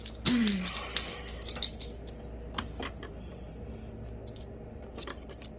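Paper cut-outs and a glue stick handled on a wooden desk. A brief rustle and squeak about half a second in, then a few scattered small clicks and taps.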